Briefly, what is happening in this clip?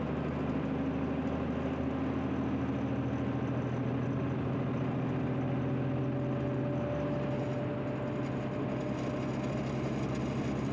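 Cummins ISM inline-six diesel of an MCI D4500CL coach running at road speed, heard from inside the passenger cabin over steady road noise.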